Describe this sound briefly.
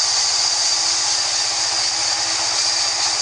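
A sawmill's vertical band saw runs steadily while its blade cuts lengthwise through a crooked rain tree log, a loud continuous high whine and hiss.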